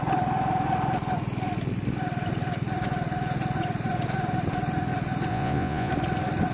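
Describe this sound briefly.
A small engine running steadily while on the move.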